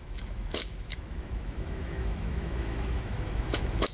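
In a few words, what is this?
pull starter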